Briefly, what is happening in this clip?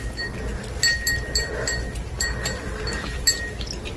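Light clinks with a brief ringing after each, about a dozen at irregular intervals, as a cat eats a lickable treat out of a small bowl.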